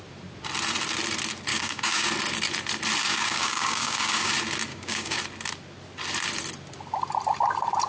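Roasted coffee beans rattling and shifting in a glass dish as a hand stirs through them, in several spells over about six seconds. Near the end, a short warbling tone lasts about a second.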